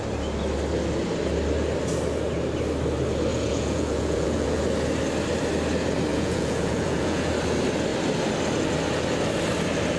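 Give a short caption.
Mercedes-Benz MBE900 diesel water truck running while its PTO pump sprays water from the spray heads, a steady engine drone under a rushing spray hiss.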